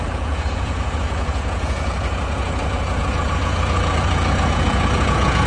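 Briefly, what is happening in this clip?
Diesel engine of a JCB 3DX backhoe loader running steadily under working load while digging and loading mud.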